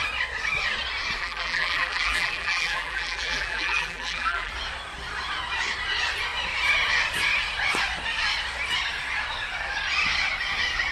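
A continuous, dense chatter of many birds calling at once, with a few sharp clicks.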